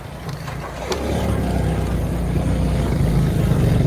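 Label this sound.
ATV engine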